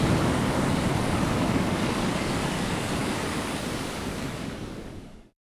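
Ocean surf washing on a shore, a steady wash of waves that fades slightly and then cuts off a little before the end.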